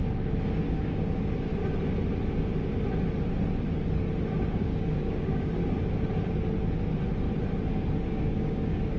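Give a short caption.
New Holland CR 5.85 combine harvester running steadily while harvesting, heard from inside the cab: an even machinery drone with a steady whine over it.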